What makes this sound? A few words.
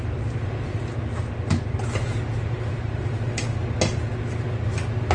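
fork and bowl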